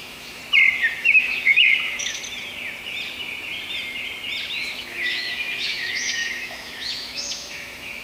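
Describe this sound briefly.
Small birds chirping.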